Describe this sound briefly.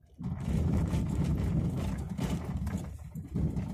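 A car driving over a rough, potholed road patched with coarse crushed stone: a steady low rumble of tyres and engine, broken by frequent knocks and rattles from stones and holes.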